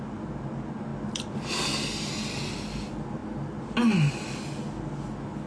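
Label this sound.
human breath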